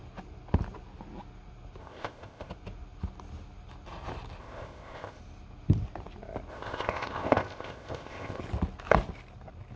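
Cardboard packaging handled and opened by hand: rustling and scraping of cardboard, with a few sharp knocks and taps as the box is set against the table, the loudest about five and a half seconds in and again near the end.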